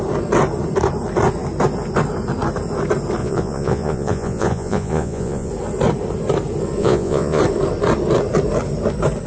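Handheld butane torch running over freshly poured epoxy resin to pop surface bubbles, with a fast, irregular run of small crackles and clicks.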